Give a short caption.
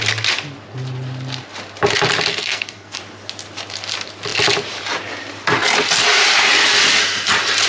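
Metal bench scraper chopping through a thin sheet of baked marzipan biscuit on baking paper over a metal tray: irregular crisp cuts, scrapes and taps, with some paper crinkling. A low steady hum runs underneath.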